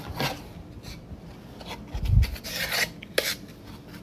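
A wooden board being handled and slid against a surface close to the microphone: a string of short rasping scrapes and rubs, with a dull thump a little past two seconds in.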